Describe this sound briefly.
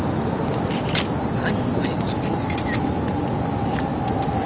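Insects chirring in a steady, high, continuous trill over faint low background noise.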